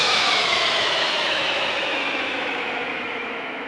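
The closing downward sweep of a hardstyle track: a hiss with several tones gliding slowly down in pitch, fading steadily, with no beat or bass.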